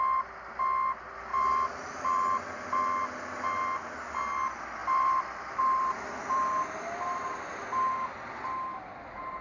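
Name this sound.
wheel loader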